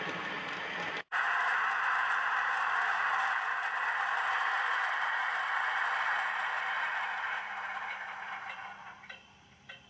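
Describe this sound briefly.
OO gauge model train running along the track: a loud, steady whirr and rattle of motor and wheels on rail.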